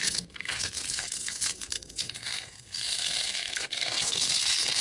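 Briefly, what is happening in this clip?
A knife cutting bars of soap.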